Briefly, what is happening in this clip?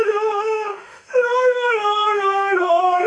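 A man's voice wailing in long wordless notes, each starting high and sliding slowly down.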